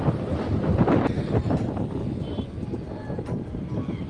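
Wind buffeting the microphone on a moving vehicle, with uneven rumbling road and traffic noise. It eases a little after about two seconds.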